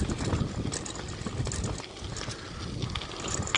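Bicycle rolling along a rough dirt road: tyres crunching over the surface, with light irregular ticking and rattling from the bike and a low wind rumble on the microphone.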